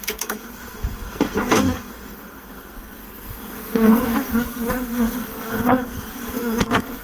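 Honeybees buzzing around an opened hive. The hum swells about three and a half seconds in as a bee-covered frame is lifted out. Sharp clicks of the metal hive tool against the wooden frames come near the start and twice near the end.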